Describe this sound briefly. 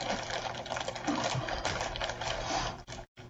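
Crackly rustling of a bunch of artificial flower and greenery stems handled and sorted in the hands, many small clicks and crinkles.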